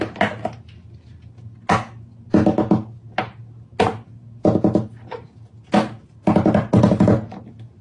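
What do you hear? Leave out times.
Silicone pop-it fidget toys being handled and laid on a hard surface: irregular sharp clicks and taps.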